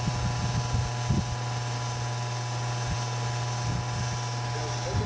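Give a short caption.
Electric motor-driven pumps running with a steady hum, discharging liquid through steel pipes into a drum now that the flow has resumed after what seemed a blockage.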